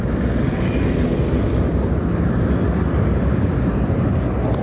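Steady road-traffic noise from cars, a truck and motorbikes passing on the road.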